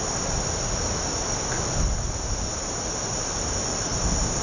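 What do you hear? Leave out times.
Wind buffeting the microphone, a steady rushing noise, over a constant high-pitched chorus of insects.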